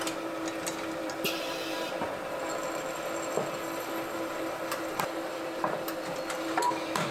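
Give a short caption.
Clay-pot forming machinery running in a ceramics factory.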